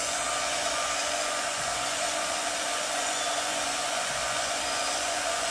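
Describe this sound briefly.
CNC router spindle running at high speed, its bit cutting into a turning wooden pillar blank held on the machine's rotary axis: a steady whine over a dense cutting noise.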